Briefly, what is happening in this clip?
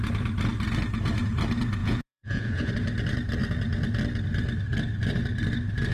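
Twin-turbo Mustang SVT Cobra's 4.6-litre DOHC V8 idling steadily, with a thin steady whine above the engine note.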